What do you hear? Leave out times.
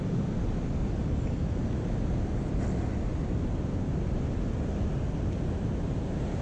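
Wind buffeting the microphone over the wash of surf: a steady, loud rumble of noise with no distinct events.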